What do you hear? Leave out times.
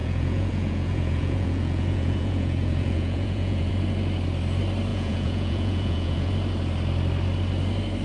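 JCB 3DX backhoe loader's diesel engine running and working as the backhoe arm digs and lifts a bucket of mud.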